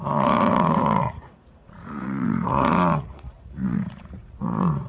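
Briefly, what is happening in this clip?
A dog growls and barks in a run of loud calls.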